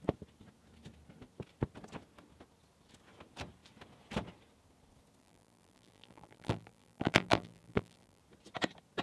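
Hand tools clinking and knocking as they are picked up and set down on a wooden workbench and taken from a rolling tool chest drawer, with scattered single clicks, a cluster of sharper knocks about seven seconds in, and a quick rattle of clicks near the end.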